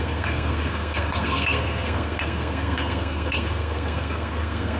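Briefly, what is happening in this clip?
Chicken gravy simmering and sizzling in a wok over a low flame.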